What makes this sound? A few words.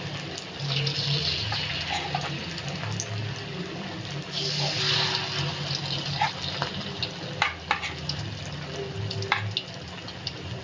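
frying fish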